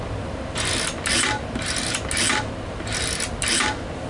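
Plastic rotary dial of a Fisher-Price Chatter phone turned and let spin back three times, about a second apart, as digits are dialled. Each turn is a rattling whirr that ends in a sharp click and a brief beep.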